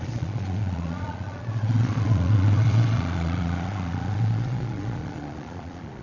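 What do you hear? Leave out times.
A motor vehicle passing.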